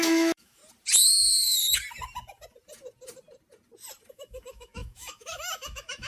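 A steady hum cuts off suddenly under half a second in. A short high-pitched squeal follows, then a person laughs in quick, repeated ha-ha pulses for the rest of the time.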